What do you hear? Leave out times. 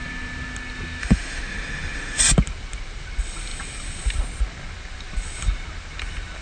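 Underwater sound through a camera housing.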